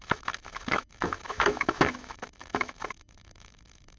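Handling noise from a webcam being moved about: irregular clicks, knocks and bumps for about three seconds, then settling down.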